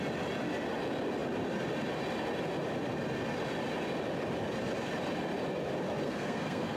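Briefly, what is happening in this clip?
Loud, steady noise of a freight train's covered hopper cars rolling past close by, steel wheels running on the rails with no engine or horn heard.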